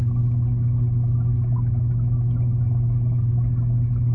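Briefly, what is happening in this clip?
Steady hum of an aquarium filter pump, heard underwater from inside the tank, with faint crackling of moving water over it.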